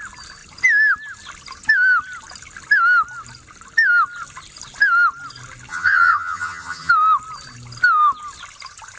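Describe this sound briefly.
A man whistling an imitation of a Tanzanian bird call.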